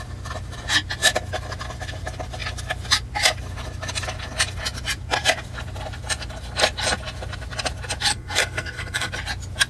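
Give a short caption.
A screwdriver working inside a hollow plastic droid head.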